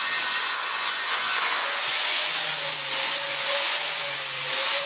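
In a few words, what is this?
angle grinder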